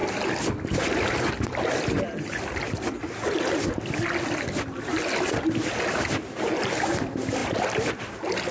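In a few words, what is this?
water splashing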